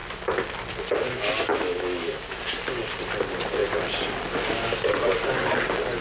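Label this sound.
clicks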